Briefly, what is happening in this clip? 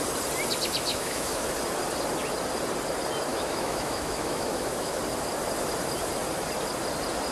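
Open-field ambience.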